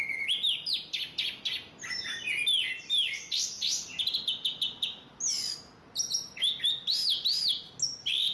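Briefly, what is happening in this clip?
Chestnut-capped thrush singing loudly in bursts of rapid, varied high whistled phrases that sweep up and down.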